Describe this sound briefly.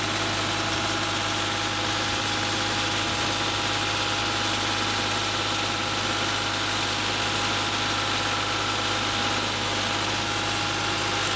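Engine of a Vermeer LM42 trencher running steadily while its backhoe attachment is operated, with a low, even hum.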